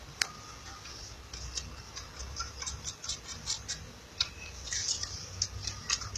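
Kitten suckling on a small milk bottle: faint, irregular wet clicks of its tongue on the teat, a few a second.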